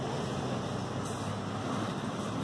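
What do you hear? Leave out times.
Diesel city buses and road traffic.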